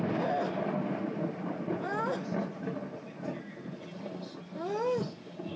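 A sudden loud thunderclap about a third of half a second in, rumbling away over the next second or two. Later a young child's voice gives two short high rising-and-falling calls.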